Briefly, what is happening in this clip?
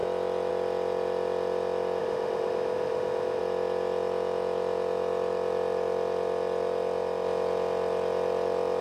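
50-litre piston air compressor running steadily, its motor and pump charging the tank with air now that the valves are repaired and it pumps again.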